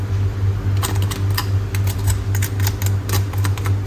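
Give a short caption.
Knife blade cutting into crisp deep-fried battered fritters, the crust cracking in scattered sharp crackles over a steady low hum. The crackle comes from a crunchy, crisp batter coating.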